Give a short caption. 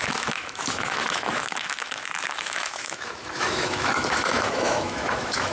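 Close-miked eating: plastic food-prep gloves, rice paper and lettuce crinkling as wraps of crispy fried red tilapia are rolled, with crisp crackling bites and chewing.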